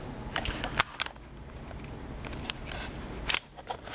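Handling noise: a few scattered sharp clicks and light taps over a low steady hum, with a quick cluster about a second in and single clicks near the end.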